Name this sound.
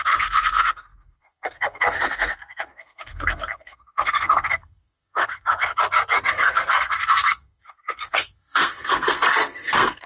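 scraping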